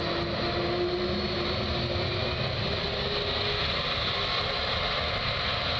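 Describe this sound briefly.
Airbus A300B4-605R's twin jet engines spooling up to takeoff power as the airliner starts its takeoff roll.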